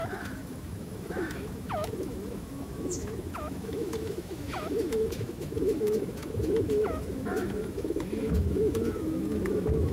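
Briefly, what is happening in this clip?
Grey francolin giving soft, low clucking calls, almost continuous and faint.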